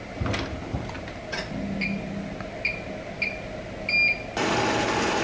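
Bosch front-loading washing machine: its control-panel buttons give four short, same-pitched beeps as they are pressed. About four and a half seconds in, a steady rushing sound starts as the wash cycle begins and water runs into the drum.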